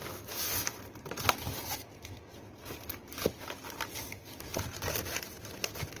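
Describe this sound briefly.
Plastic water bottles and cardboard being handled and fitted into place: irregular crinkling, scraping and clicking.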